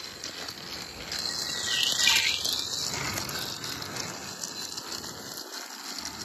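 Small electric motor of a battery-powered Thomas & Friends TrackMaster toy engine whirring steadily as it runs along plastic track, growing louder about one and a half seconds in and then easing off.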